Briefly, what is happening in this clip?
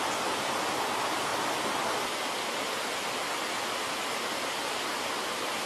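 Waterfall in spate after heavy rain, muddy floodwater pouring over rocks: a loud, steady rush of turbulent water that steps a little in level and tone a few times.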